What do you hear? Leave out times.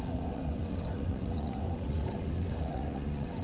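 Bush ambience: a steady high-pitched insect trill, with scattered short faint calls over a low, uneven rumble.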